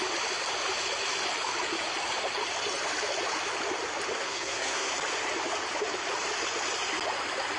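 Water rushing steadily as it swirls down a large whirlpool in a round well.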